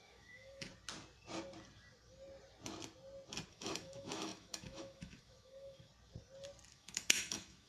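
Kitchen knife slicing through a yellow pitaya's thick skin and flesh and scraping on a glass plate: a run of irregular short cutting and scraping strokes, with two louder scrapes near the end.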